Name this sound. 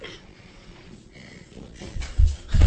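footsteps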